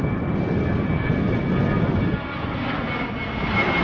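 Boeing 737-800 jet airliner's CFM56-7B turbofans at climb power as it climbs out overhead just after takeoff with its gear retracting: a steady rumble with a thin, high whine over it, dipping a little about halfway through.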